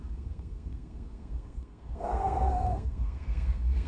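A man's breathy, excited vocal sound, held for under a second at one steady pitch about two seconds in, over a constant low rumble.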